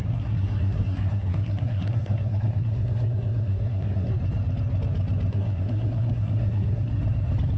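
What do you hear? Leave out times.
Harley-Davidson touring bagger's V-twin engine running at low road speed, its low rumble rising and falling in pitch a few times with the throttle.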